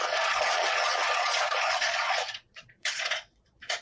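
A Derwent coloured pencil being sharpened: a steady grinding scrape for about two and a half seconds, then a shorter second scrape and a small click near the end.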